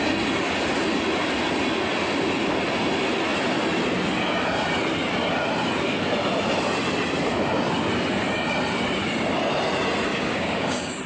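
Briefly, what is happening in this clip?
Freight cars of a Florida East Coast Railway train rolling past close by: a loud, steady rumble and clatter of steel wheels on the rails.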